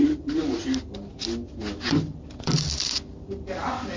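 Two sharp clicks about half a second apart, the second followed by a brief rattle, as a glass door next to the camera is handled. A faint voice is heard at the very start.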